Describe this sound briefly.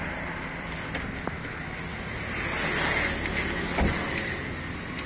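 Motor vehicles passing on the road.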